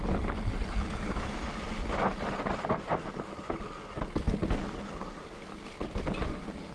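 Mountain bike riding down a rough dirt trail: tyres on dirt under irregular sharp knocks and rattles from the bike, thickest in the middle and easing near the end.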